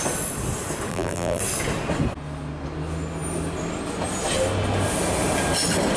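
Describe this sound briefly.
TTC T-1 subway train passing close by, a steady loud rumble of steel wheels on the rails with clacking over the rail joints.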